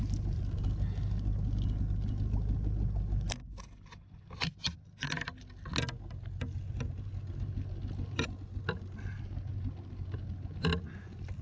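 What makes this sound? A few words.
outboard motor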